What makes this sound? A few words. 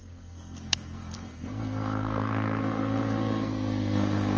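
vehicle engine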